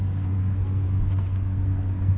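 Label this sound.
motor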